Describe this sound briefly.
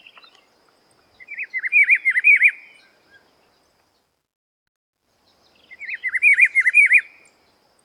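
Rufous-browed peppershrike (pitiguari) singing.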